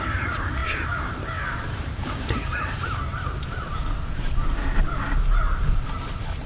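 A flock of wild turkeys calling close by: a steady string of raspy calls, with a low rumble swelling up in the second half.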